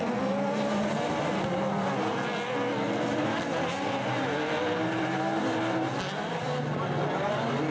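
Several autocross buggies racing on a dirt track, their engines revving up and down at overlapping pitches.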